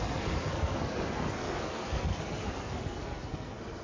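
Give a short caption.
Ocean surf breaking and washing up the beach, with wind buffeting the microphone in low gusts.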